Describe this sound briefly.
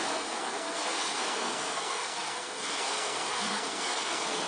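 Steady rushing of running water.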